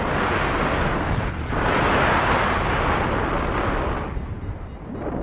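Wind rushing over the camera microphone of a paraglider in flight, a loud steady rush that swells and eases, easing briefly about one and a half seconds in and again near the end.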